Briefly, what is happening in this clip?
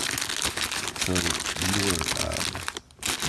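Clear plastic wrappers and a plastic bag crinkling as hands handle sealed wound dressings and bandage packs in a car first-aid kit, an irregular crackle throughout.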